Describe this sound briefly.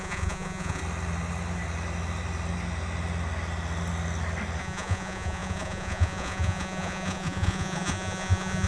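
Kubota tractor's diesel engine running steadily under load while plowing a dry field, growing steadily louder as the tractor comes closer.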